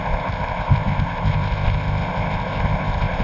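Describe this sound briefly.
A four-wheel drive driving on a sand and dirt desert track, heard from a camera mounted outside on the vehicle: steady engine, tyre and wind noise.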